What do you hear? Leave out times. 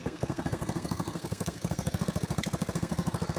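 Honda Activa scooter engine, its rear end built into a small pickup cart, starting and running, rising and falling in pitch as the cart pulls away.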